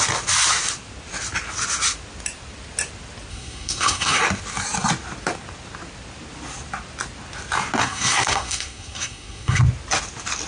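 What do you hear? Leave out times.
Paper pieces being handled, folded and stuck down by hand: scattered faint rustles, crinkles and small sharp clicks.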